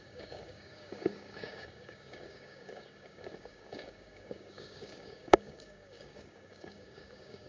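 Footsteps on dry grass and dirt, a soft uneven crunching, with one loud sharp click a little past halfway through.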